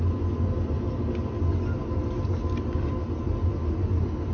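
Steady low hum and rumble of room background noise, with a few faint soft clicks as oracle cards are handled.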